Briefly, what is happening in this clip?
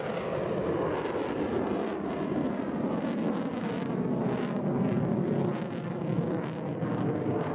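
Mikoyan MiG-29's twin Klimov RD-33 turbofans in afterburner during a display pass: a loud, steady jet roar.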